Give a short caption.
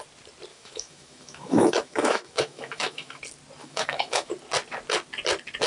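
A person eating: crunching and chewing mouthfuls of food in a run of crisp crackles.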